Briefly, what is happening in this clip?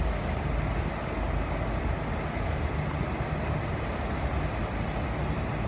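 Diesel rail engines idling, a steady low hum that holds one level throughout.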